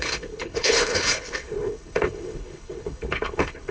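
Hand tools and odds and ends on a cluttered workbench being moved and rummaged through: scattered knocks and clatters, with a rustling scrape about a second in.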